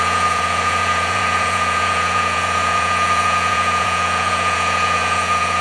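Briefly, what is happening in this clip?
Diesel engine of a military truck-mounted crane running steadily while the crane holds a load in slings, with a constant high whine over the engine drone.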